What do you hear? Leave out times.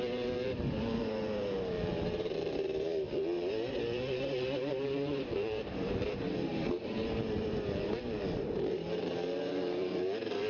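Honda three-wheeler's engine racing hard, heard up close from an on-board camera: its pitch climbs and drops over and over as the rider accelerates down the straights and backs off into the turns.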